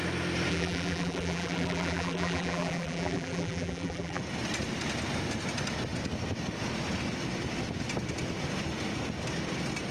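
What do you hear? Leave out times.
Motorcycle engine running steadily, heard from on the moving bike over constant traffic and road noise.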